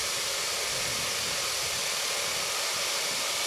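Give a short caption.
Natural gas venting from the pipework of a vertical Marcellus gas well: a steady hiss with no break.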